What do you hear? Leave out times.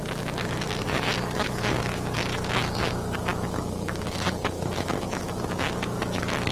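Steady hiss and low electrical hum with irregular crackling throughout: background noise on an old videotape soundtrack.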